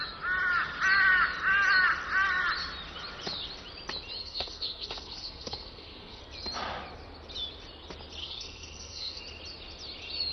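A crow cawing about five times in quick succession, then small birds chirping on and off.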